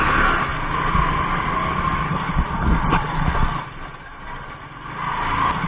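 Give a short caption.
Small commuter motorcycle's engine running as it is ridden slowly, with a few sharp knocks.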